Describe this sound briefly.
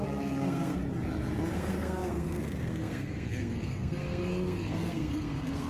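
Several Volkswagen-engined dirt-track racing buggies running hard and passing one after another, with their overlapping engine notes rising and falling in pitch as each goes by.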